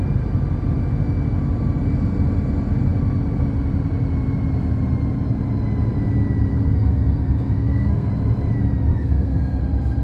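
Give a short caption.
City bus heard from inside the cabin while driving.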